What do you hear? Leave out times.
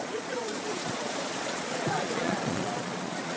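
Shallow surf washing around people's legs.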